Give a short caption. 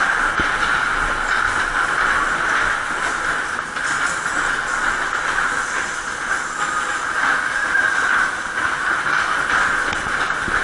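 Maxwell Waltzer in full run, heard from on board a spinning car: a steady rumbling clatter of the car and platform rolling over the ride's track, with scattered knocks, the sharpest late on.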